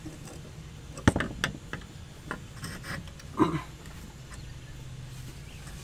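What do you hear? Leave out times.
A steel coil spring with a Firestone air helper spring inside it being pushed and turned by hand into its seat on a lower control arm: irregular metallic clicks, knocks and short scrapes, over a faint low hum.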